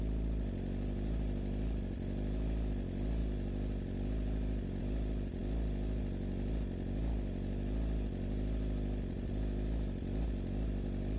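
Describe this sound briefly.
BMW S1000RR's inline-four engine idling steadily through an Akrapovič GP Shorty full-titanium exhaust: an even, low exhaust note with no throttle blips.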